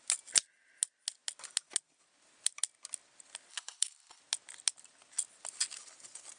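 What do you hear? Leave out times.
Plastic parts and joints of a Transformers Generations Megatron action figure clicking and clacking as it is transformed by hand: many quick, irregular clicks.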